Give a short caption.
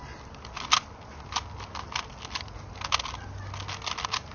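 A 3x3 Rubik's cube being speedsolved.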